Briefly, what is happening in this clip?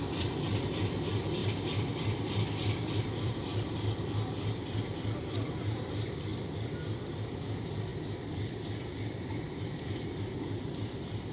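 Passenger train's coaches rolling past as the train pulls out, wheels clicking over the rail joints in a steady rhythm over a low rumble that gradually grows quieter.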